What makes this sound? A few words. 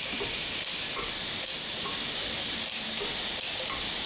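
caulking gun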